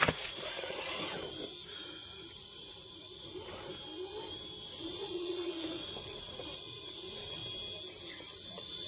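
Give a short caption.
1/10-scale RC rock crawler's electric motor and geartrain whining steadily as the truck crawls over rocks.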